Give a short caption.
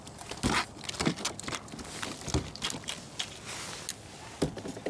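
Irregular knocks and clatter on a plastic fishing kayak's deck, about eight sharp hits, as a freshly landed fish is brought aboard and the rod and gear are handled.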